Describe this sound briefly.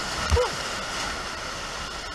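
Steady rushing of a flooded creek's muddy whitewater rapids around a running boat.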